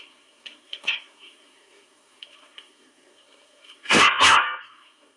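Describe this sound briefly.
Pomeranian barking in sharp single barks.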